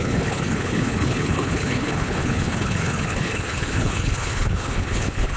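Small motorcycle engine running steadily while it pulls a sidecar cart along a dirt road, mixed with the rumble of wind and road noise.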